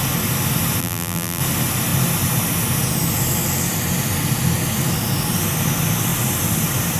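Hot-air rework station blowing with a steady hiss and a low hum, heating a Wi-Fi module so the solder beneath it melts and reflows.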